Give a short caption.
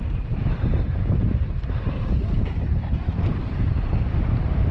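Wind rushing over the camera microphone while riding a downhill mountain bike at speed on a dirt trail, with a steady low rumble and many small knocks and rattles from the bike over the bumps.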